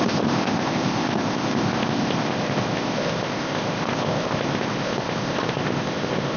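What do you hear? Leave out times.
Steady rain with many close drops ticking, over the continuous rush of a flooded stream in spate.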